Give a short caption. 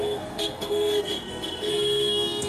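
Vehicle horns honking in street traffic.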